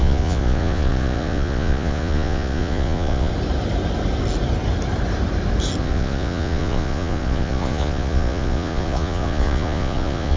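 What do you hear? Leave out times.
Steady rush of river water, with a low rumble underneath.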